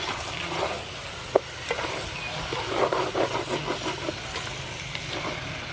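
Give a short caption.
Chicken pieces frying in curry paste in a metal pot while a wooden spoon stirs them: a steady sizzle under scraping and sharp knocks of the spoon against the pot.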